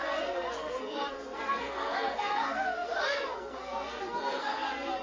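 Many children's voices overlapping, chattering and calling out at once.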